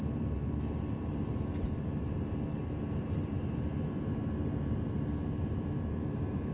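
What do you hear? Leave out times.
Steady jet cabin noise of an Airbus A319-112 in its climb, with its CFM56 turbofans' low hum and the rush of air heard from inside the cabin.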